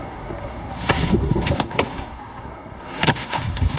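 Rubber all-weather floor mat being lifted and dropped back into the footwell by a gloved hand: a low rubbing and handling rumble with several sharp taps and slaps.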